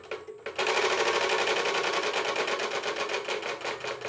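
Homemade PET-bottle bicycle 'exhaust': a plastic flap mounted in a cut PET bottle by the rear wheel slapping the spokes as the pedal is cranked by hand. A few separate clacks, then a fast, loud, buzzing rattle meant to imitate a motorcycle engine, slowing slightly near the end.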